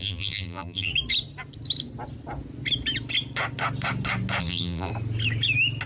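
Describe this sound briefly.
Javan myna chattering and squawking nonstop: rapid runs of harsh calls, clicks and whistles.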